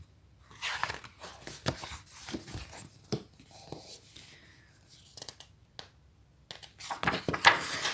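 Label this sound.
book pages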